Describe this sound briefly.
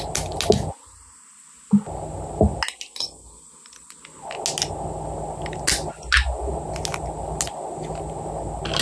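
Scattered sharp clicks and taps of plastic lip gloss tubes, caps and lipsticks being handled over a bowl of slime.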